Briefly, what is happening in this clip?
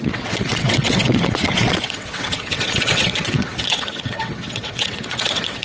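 Bicycle ridden over a rough, stony dirt track: the tyres crunch on loose stones and the frame and fittings rattle over the bumps.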